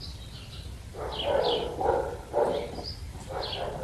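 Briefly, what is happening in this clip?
Birds calling: many short, high chirps scattered throughout.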